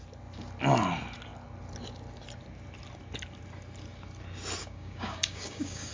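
Close-up eating sounds from people eating a stew with their hands: scattered soft lip smacks and chewing clicks, with a short vocal sound about half a second in and a sharp breathy hiss of breath about four and a half seconds in.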